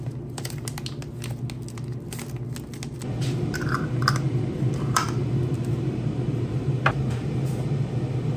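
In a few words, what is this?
kitchen appliance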